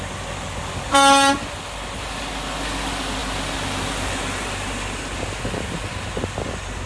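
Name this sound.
truck horn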